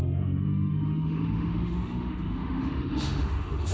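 Motorcycle engine idling steadily, with two brief sharp clicks near the end.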